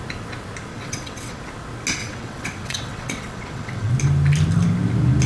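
Fork tapping and scraping on a ceramic plate while picking up olives and pasta, with soft chewing and mouth clicks, one sharper clink about two seconds in. A low voice, hummed or murmured, starts near the end.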